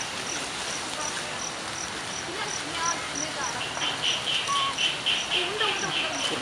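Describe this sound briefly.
Forest insects chirping.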